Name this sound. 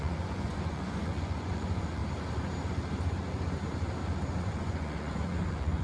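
diesel generator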